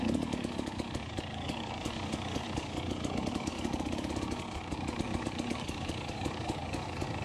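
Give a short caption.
KTM enduro dirt bike engine running steadily.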